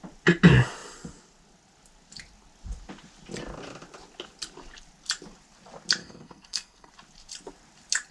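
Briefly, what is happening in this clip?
A metal spoon clinking and scraping in a blender jar as thick blended hot sauce is scooped out.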